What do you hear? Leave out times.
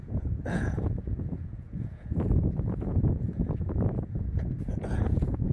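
Footsteps along a dirt trail, with rustling and wind buffeting picked up close by a handheld phone's microphone as it swings with the walker.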